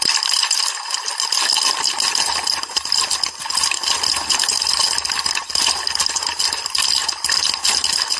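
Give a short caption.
A small waterfall in a mountain stream pouring straight onto the camera, heard up close as steady, dense splashing and crackling, mostly high-pitched with little low rumble.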